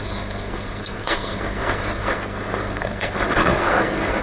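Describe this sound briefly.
Handling of a plastic craft-paint bottle.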